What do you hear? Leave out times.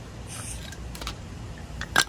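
Hand tools clinking and knocking against a car's front brake parts and on the ground: a few scattered sharp metallic clicks.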